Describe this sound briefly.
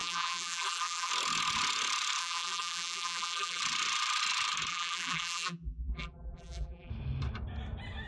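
Cordless impact wrench with a 3/4-inch deep socket hammering locking nuts tight onto a U-bolt.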